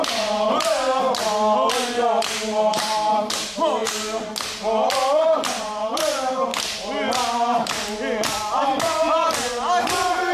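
A group of dancers chanting in unison over steady hand clapping, about three claps a second, in a Vanuatu traditional dance.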